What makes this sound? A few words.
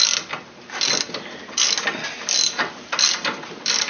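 ratchet wrench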